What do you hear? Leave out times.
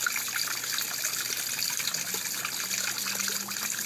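Small garden fountain's water trickling and splashing steadily down rocks into a pond.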